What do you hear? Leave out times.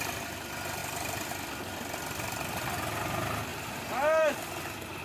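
Tractor diesel engines running steadily at low revs.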